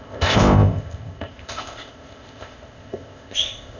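A door, most like a cabinet door, shutting with a single thump about half a second in, followed near the end by a short, fainter high-pitched clink.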